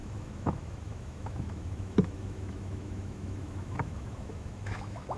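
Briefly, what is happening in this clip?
Steady low hum of a bass boat's bow-mounted electric trolling motor, with a few light knocks on the boat.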